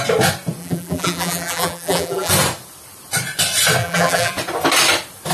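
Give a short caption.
Kitchen clatter: utensils and cookware knocking and scraping in irregular bursts while paratha dough is handled.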